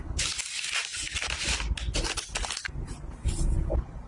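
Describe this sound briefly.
Plastic-wrapped packs of wet wipes and disposable face towels crinkling and rustling as they are handled and stacked, with a run of sharp crackles and light taps.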